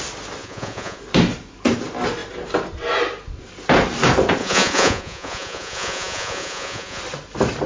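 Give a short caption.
Large corrugated cardboard box being handled, folded and slid across a bench.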